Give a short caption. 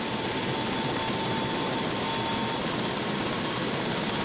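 Search-and-rescue helicopter's turbine engines and rotors running steadily, with a steady high whine, heard from inside the cabin.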